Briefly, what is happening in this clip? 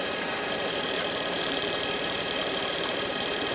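Helicopter noise: the steady mechanical running of engine and rotors, a fast chatter with several steady whining tones over it.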